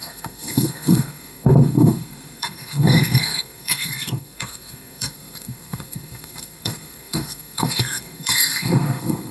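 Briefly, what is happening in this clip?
Metal spoon scraping and clinking against a ceramic bowl while stirring a thick, crumbly mixture, in irregular strokes with an occasional duller knock.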